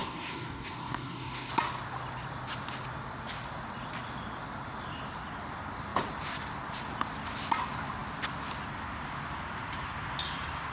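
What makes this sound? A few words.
tennis racket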